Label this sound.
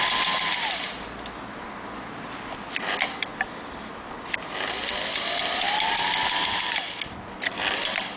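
sewing machine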